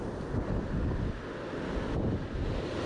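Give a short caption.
Wind buffeting the microphone over breaking ocean surf.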